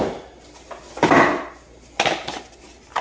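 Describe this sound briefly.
An oracle card deck in its cardboard box being picked up and handled: a few brief rustling scrapes.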